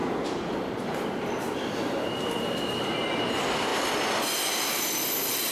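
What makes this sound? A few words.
subway train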